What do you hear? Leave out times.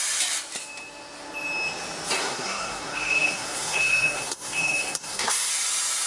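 Automatic spring end grinder with auto feeder running.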